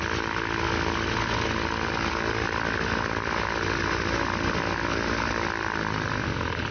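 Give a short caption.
Propeller aircraft piston engines running on the ground.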